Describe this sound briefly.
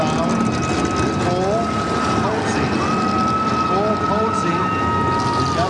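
A pack of stock cars racing around a short oval, many engines running together in a steady loud drone, with indistinct voices over it.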